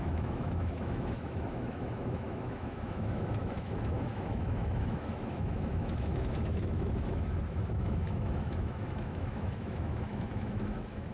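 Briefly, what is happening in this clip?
Car driving on a rural road, heard from inside the cabin: a continuous low rumble of tyres and engine that swells and eases slightly.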